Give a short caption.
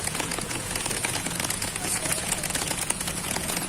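Light rain falling on still water and nearby gear: many small, irregular ticks and patters of drops over a soft hiss, with a faint low hum underneath.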